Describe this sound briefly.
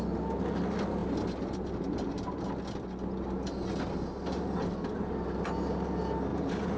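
Hitachi EX120-5 excavator's diesel engine running steadily under hydraulic load, its note swelling and easing as the boom and thumb work. Scattered sharp cracks and knocks come as peach tree limbs break and the tree is wrenched out.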